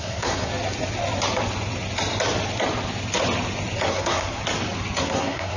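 Irregular sharp chopping knocks, roughly two a second, of a blade hacking at the branches of a fallen banyan tree.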